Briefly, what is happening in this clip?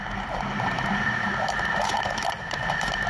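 Skis scraping and chattering over hard-packed snow on a downhill run.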